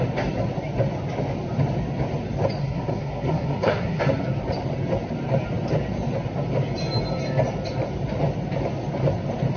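Gym treadmill running under walking footsteps: a steady low hum from the motor and belt with a regular beat of footfalls.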